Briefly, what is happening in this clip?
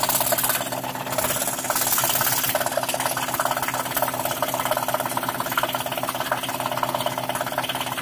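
Scroll saw running steadily, its fine reciprocating blade cutting through plywood: a continuous motor hum under a dense rasping cutting noise.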